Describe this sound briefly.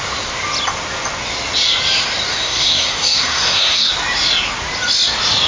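Small birds chirping in the background, a steady run of short high calls.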